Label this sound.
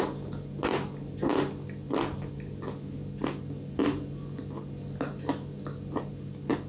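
chalk chewing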